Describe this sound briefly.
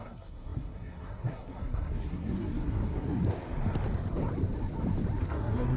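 Wind rushing over an action camera's microphone during a fast downhill run, mixed with the hiss and scrape of edges carving across packed, groomed snow.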